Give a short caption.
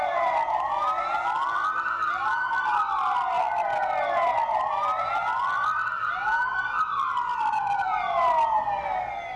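Sirens sounding to mark the moment of the Proclamation.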